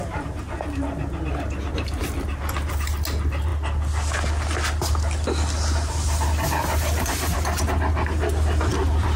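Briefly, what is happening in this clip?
A young Kangal shepherd dog panting close by, over a steady low hum.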